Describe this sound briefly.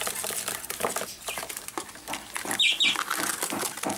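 Young budgerigars scrabbling and fluttering in a wooden nest box while they are handled, a busy run of scratching and wing rustling.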